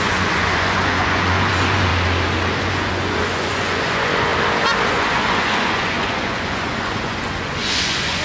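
City street traffic on a rain-wet road: a low engine hum for the first few seconds and a constant tyre-and-traffic hiss, with a brief louder hiss about eight seconds in.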